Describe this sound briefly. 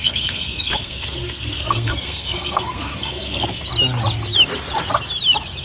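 A brood of young chicks peeping continuously in a dense, high chorus of short cheeps, with a few low grunts underneath.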